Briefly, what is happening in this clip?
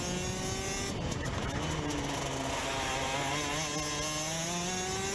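Rotax DD2 kart's 125 cc two-stroke engine at full racing pace.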